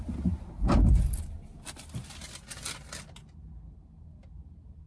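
A dull thump about a second in, then about two seconds of rustling and clattering as shopping is rummaged through by hand.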